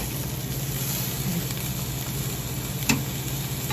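Yellowtail fish sizzling on an electric grill, over a low steady hum. Metal tongs click against the wire grate a few times, most sharply about two and a half seconds in.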